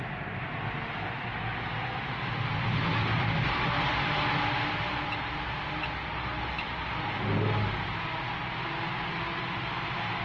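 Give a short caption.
Centrifuge trainer spinning up.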